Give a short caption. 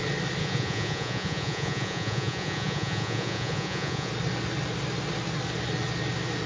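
Steady machine drone with a low hum and a thin, constant high whine, from the running equipment of a mobile grooming van.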